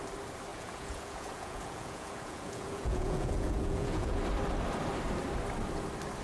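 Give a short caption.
Steady heavy rain falling.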